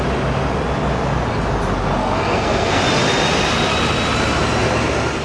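Street traffic with a red double-decker bus passing close by: a steady engine-and-tyre rumble with a faint, slowly rising whine, fading out at the end.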